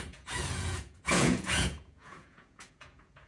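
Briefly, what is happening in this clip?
Cordless drill driving screws in several short bursts.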